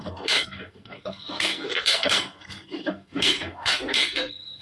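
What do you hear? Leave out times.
Hand tools working on a plastic water-pipe stub at a tiled wall.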